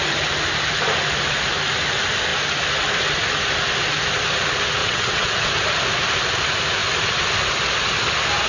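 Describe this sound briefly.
Water jets of a large public fountain splashing into the basin.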